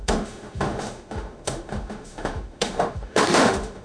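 Plastic bag around a head of cauliflower crinkling and tearing as a knife slits it open, with several sharp knocks of the knife and cauliflower on a plastic cutting board. The longest, loudest crackle of plastic comes about three and a half seconds in.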